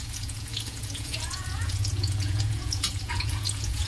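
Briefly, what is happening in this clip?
Potato cutlets deep-frying in hot oil in a steel kadhai: a steady crackling sizzle with many sharp little pops, over a low steady hum.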